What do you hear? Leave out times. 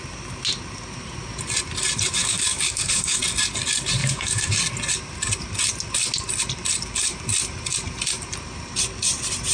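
Scrubbing of a rusty steel knife blade to strip the rust: quick back-and-forth rubbing strokes in runs, with short pauses between them.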